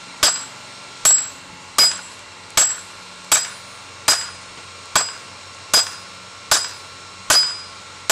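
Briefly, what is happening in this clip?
Hand hammer striking red-hot steel of a spear head on a round block anvil.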